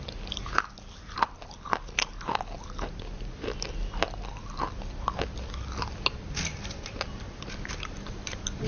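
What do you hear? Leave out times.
Close-miked biting and chewing of hard, brittle white sticks: sharp crunches as pieces are bitten off.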